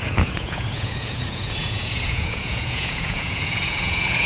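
Toy-grade RC car's small electric motor whining at a steady high pitch, growing louder as the car drives closer. A single sharp click comes about half a second in.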